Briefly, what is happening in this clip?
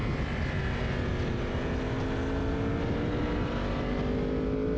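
Racing motorcycle's engine heard onboard at track speed.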